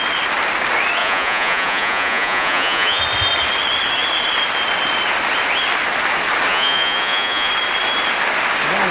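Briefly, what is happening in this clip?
Theatre audience applauding steadily.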